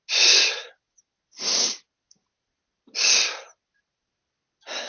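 A woman breathing audibly while exercising, four breaths about a second and a half apart.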